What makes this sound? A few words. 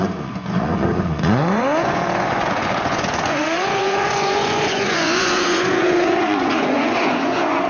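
race car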